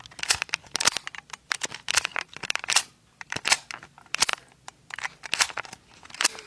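Handling noise from the camera being grabbed and moved about: a rapid, irregular run of crackling, rustling clicks against the microphone, with a brief lull about three seconds in.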